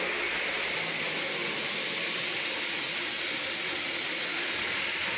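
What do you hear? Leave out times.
Steady hiss of steam from a Darjeeling Himalayan Railway steam locomotive standing close by.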